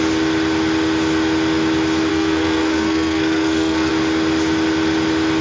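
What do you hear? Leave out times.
Steady, unchanging hum with a hiss underneath; no separate sounds stand out.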